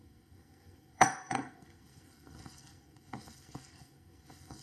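A small glass bowl knocks twice against a large glass mixing bowl with a brief high ring, then a gloved hand kneads a ground chicken and chopped mushroom filling in it: soft, irregular squishing with light taps on the glass.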